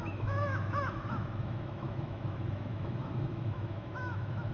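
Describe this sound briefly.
Ravens giving short harsh calls at irregular intervals.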